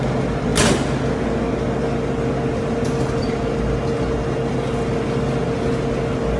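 A single sharp knock about half a second in, from the glass door of a cafeteria food display case being worked, over a steady machine hum with one constant tone.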